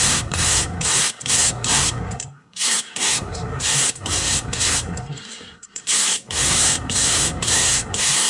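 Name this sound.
airbrush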